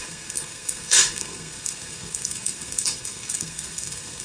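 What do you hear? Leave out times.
Wood fire crackling: irregular sharp snaps and pops from burning logs.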